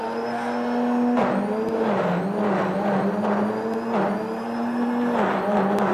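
OmniBlend high-power blender running on a thick load of nut milk, basil and parsley. Its motor pitch sags briefly several times and recovers as the tamper pushes the greens into the blades, with a few sharp knocks along the way.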